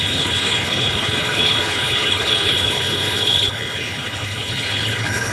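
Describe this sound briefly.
Vehicle horns in street traffic.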